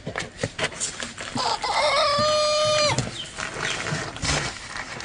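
A rooster crowing once, about one and a half seconds in: a rising start, then a long held note that drops off at the end. Faint scattered knocks and clicks around it.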